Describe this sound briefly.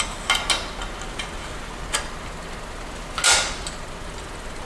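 Irregular sharp metal clicks and taps of small bicycle parts and hand tools being handled, as bolt-on dropout plates are fitted to a bike frame and their bolts turned with a hex screwdriver.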